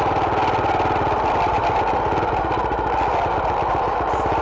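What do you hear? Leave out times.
Honda Tornado 250's single-cylinder four-stroke engine running under way, heard close up from a camera mounted low on the motorcycle by the footpeg. Loud and steady, with small rises and falls in engine speed.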